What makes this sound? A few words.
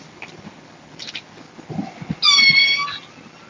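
kitten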